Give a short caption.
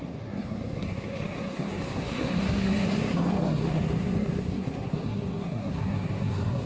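A motor vehicle passing on the road.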